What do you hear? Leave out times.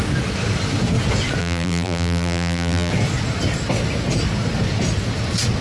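Train running on the rails, heard from on board: a steady low rumble with irregular clicks and knocks from the wheels.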